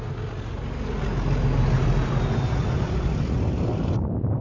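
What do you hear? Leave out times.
Class 37 diesel locomotives' English Electric engines working hard under power, in several short clips. The engine is much louder from close by after the first cut.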